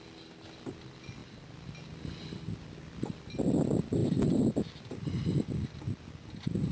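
A small boat under way on the water, with a steady low motor hum. Irregular rough bursts of noise set in about three and a half seconds in and again near the end.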